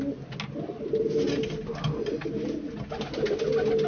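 Domestic pigeons cooing continuously, the coos overlapping, with a few faint clicks.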